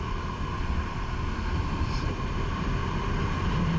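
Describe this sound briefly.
Motorcycle engine running steadily under way, with wind and road noise.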